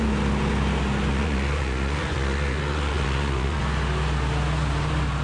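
Off-road vehicle's engine running steadily with a heavy low rumble, its note dropping a little about two seconds in.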